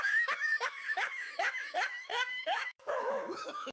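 A frightened dog yelping as it flees: a quick run of short yelps, each falling in pitch, about three a second.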